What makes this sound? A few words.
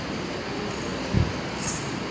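background noise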